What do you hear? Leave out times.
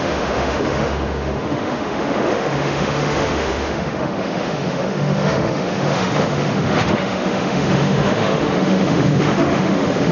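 Boat engines running through rough inlet water, with waves breaking and wind buffeting the microphone.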